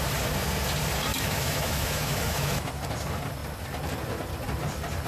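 Chicken pieces searing in hot oil with garlic in a frying pan: a loud sizzle with a couple of spatula clicks against the pan. A little over two seconds in, it changes abruptly to the quieter bubbling of chicken adobo simmering in its sauce. A steady low rumble runs underneath.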